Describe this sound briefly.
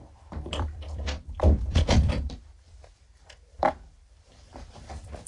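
Plastic pet carriers being handled and stacked one on top of another.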